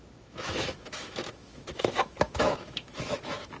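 Hard plastic welding helmet shell being handled and turned over by hand: a run of irregular rubbing, scraping and small clicks starting about half a second in.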